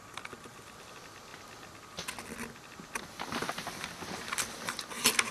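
Handling noise: rustling and irregular light clicks and taps, starting about one and a half seconds in and getting busier toward the end.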